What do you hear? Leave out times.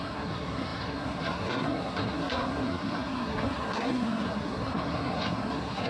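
A Hitachi crawler excavator's diesel engine runs steadily and grows a little louder.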